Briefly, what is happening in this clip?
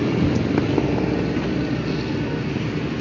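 Steady rumble of engine noise, like motorbike traffic running past, with a faint click or two.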